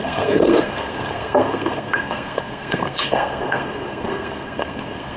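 Wooden spoon scooping soupy rice in a ceramic bowl, giving a few short sharp clicks and scrapes, with soft close mouth sounds of eating.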